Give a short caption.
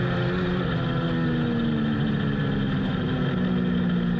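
Race car engine at racing speed, heard from inside the cockpit, its pitch dropping as the driver lifts for the turns and climbing back on the straights, in a repeating slow rise and fall.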